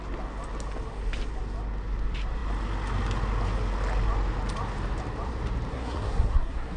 Schiltigheim, France - the schoolyard entrance
Recorded by the children of Mermoz School in Strasbourg, the door is open and a voice keep on saying : the door is open ... kind of a glitch situation.